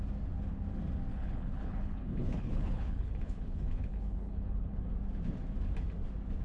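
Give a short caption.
Interior of an Alexander Dennis Enviro400 double-decker bus running: a steady low engine and drivetrain drone with a faint whine that shifts in pitch, and the body creaking and rattling now and then.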